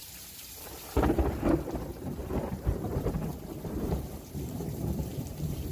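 Steady hiss of heavy rain, then, a little over half a second in, a sudden loud thunderclap that rolls on as rumbling thunder over the rain.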